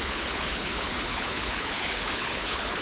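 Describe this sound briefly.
Steady rushing water from a waterfall and stream: an even, unbroken wash of noise with a low rumble underneath.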